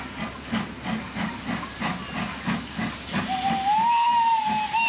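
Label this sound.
steam locomotive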